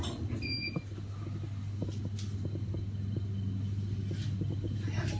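Passenger lift car travelling down: a steady low hum and rumble from the moving car, with a short high beep about half a second in.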